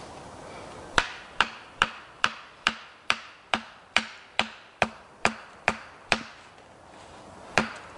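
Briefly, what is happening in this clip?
A hatchet striking the top of an upright wooden stake to drive it into the ground, in sharp, evenly paced wooden knocks.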